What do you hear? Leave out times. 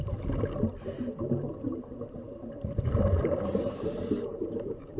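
Underwater sound picked up by a diver's camera.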